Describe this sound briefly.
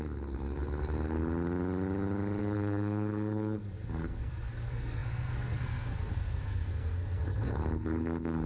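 Off-road 4x4's engine driving through snow.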